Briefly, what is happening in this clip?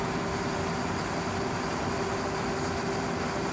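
Steady running noise of a vintage SNCV diesel railcar heard from inside its cab: engine and wheels on rail.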